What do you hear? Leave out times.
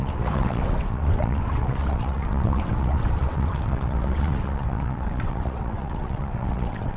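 Kayak paddle blades dipping and splashing on each stroke, with choppy water lapping at the hull, under a steady heavy rumble of wind on the microphone.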